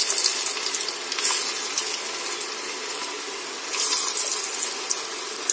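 Lauki kofta balls deep-frying in hot oil, a steady sizzle. It swells briefly as more balls are dropped in, about a second in and again about three and a half seconds in.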